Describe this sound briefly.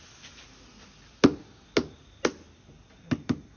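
Rubber mallet tapping a large ceramic tile to bed it into mortar on a concrete wall: about twenty short knocks, some single, some in quick pairs.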